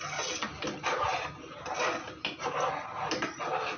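Steel spoon stirring and scraping around a metal pot of thickening, reducing milk, in repeated scrapes about two a second with light metal clinks. This is the stirring that mixes condensed milk into the milk on a low flame.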